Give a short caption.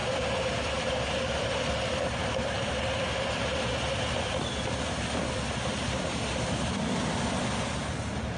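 Fire hose line being charged from a fire engine.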